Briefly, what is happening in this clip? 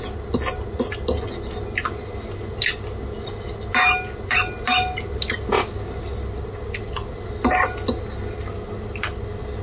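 Metal fork clinking and scraping against a ceramic bowl, with quiet chewing in between, as noodles are eaten.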